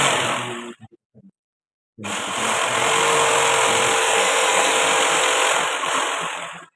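Small handheld electric router cutting into a wooden door panel, running loudly, stopping about half a second in, then starting again a second later and running for several seconds before cutting off near the end.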